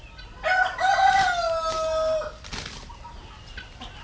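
A rooster crows once: a single long call of nearly two seconds that starts just under a second in and sinks slightly in pitch toward its end.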